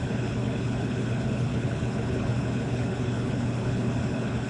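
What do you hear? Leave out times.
Basement room tone with a furnace running: a steady low hum over an even hiss, unchanging throughout.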